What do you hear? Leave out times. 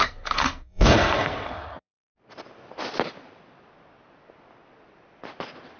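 A shotgun shot: two short sharp cracks.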